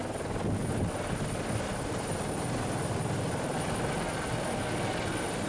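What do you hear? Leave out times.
Eurocopter EC120B helicopter.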